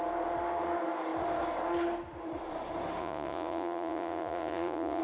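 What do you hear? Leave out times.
Stick blender running in a plastic jug, whipping instant coffee and water into a thick foam, with a steady motor whine.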